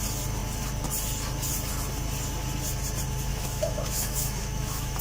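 Soft, faint rubbing and pressing of bread dough being kneaded by hand on a granite countertop, over a low steady hum.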